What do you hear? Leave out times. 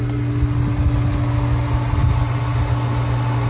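Above-ground pool pump motor and sand filter running with a steady hum.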